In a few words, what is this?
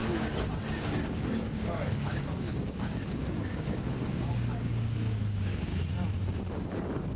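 street traffic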